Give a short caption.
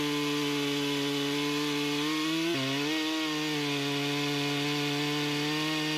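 Husqvarna two-stroke chainsaw running at high revs while bucking a fallen pine log, its pitch wavering as the chain loads in the cut.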